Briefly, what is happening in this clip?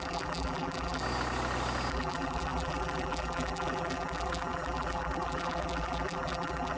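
Scania R500 V8 diesel with straight-up exhaust stacks running steadily at low revs as the truck creeps forward and turns.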